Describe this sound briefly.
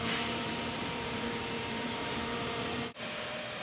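CNC router spindle milling a block.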